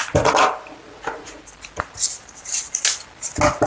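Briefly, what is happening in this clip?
Hands pressing a twisted rope of crepe paper down onto a sheet of card.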